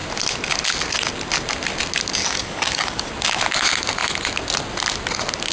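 Foil wrapper of a Pokémon trading-card booster pack crinkling in irregular flurries of crackles as hands grip and work it open.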